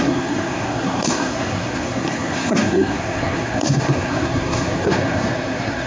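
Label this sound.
bowling machine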